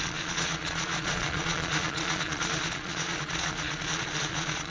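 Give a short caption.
A small motor running steadily close to the microphone, a constant hum under a loud rushing noise.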